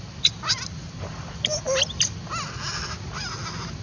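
Baby macaque crying: a string of short, high squeals, several of them rising and falling in pitch.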